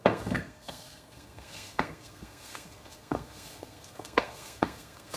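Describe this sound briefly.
Hands kneading a large batch of sticky bread dough in a metal bowl.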